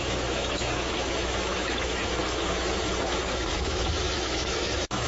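Cooking oil poured from a bottle into a nonstick frying pan: a faint trickle over a steady low hiss, with the sound cutting out for an instant about four and a half seconds in.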